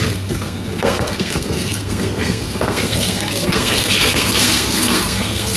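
Water from a hose pouring through the mesh strainer into a plastic sprayer tank, splashing onto the mesh, filling the tank to rinse out leftover spray mix. The splashing grows louder about three seconds in, over a steady low hum, with a couple of sharp knocks about a second in.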